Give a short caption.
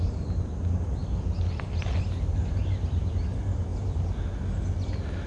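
Small birds chirping, many short calls scattered throughout, over a steady low rumble.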